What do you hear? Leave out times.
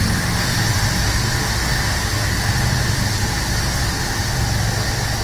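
Electric pressure cooker's main steam valve hissing as the cooking pressure is released, starting to slow down as the pressure falls.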